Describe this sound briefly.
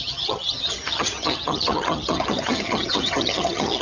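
A crowd of baby chicks peeping: many short, falling peeps overlapping continuously.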